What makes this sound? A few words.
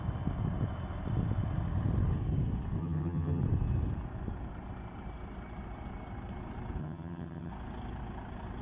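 truck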